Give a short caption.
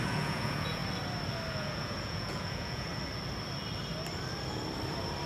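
Road traffic noise.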